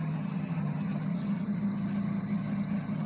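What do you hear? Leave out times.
Tank's diesel engine running hard as the tank drives down a transporter trailer's ramps.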